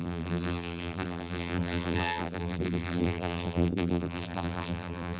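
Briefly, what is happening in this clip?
Diesel engines of hydraulic excavators and dump trucks running steadily under load, with scattered sharp clanks and knocks as soil is loaded into a steel truck bed.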